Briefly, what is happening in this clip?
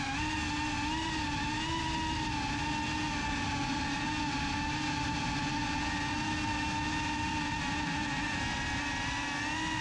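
GEPRC CineLog35 FPV cinewhoop's motors and propellers whining steadily in flight, the pitch wavering a little with the throttle.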